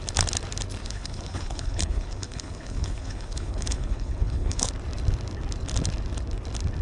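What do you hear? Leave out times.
Steady wind noise on the microphone of a moving bicycle, with irregular clicks and rattles as the bike rolls over cracked alley asphalt.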